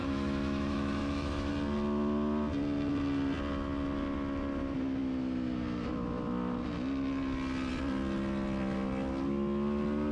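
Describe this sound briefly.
Kawasaki Ninja 400 parallel-twin engine running at high revs on track.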